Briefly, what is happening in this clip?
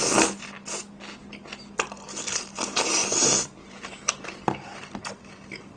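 Close-up eating sounds: biting and chewing crispy battered sweet-and-sour pork and black bean noodles.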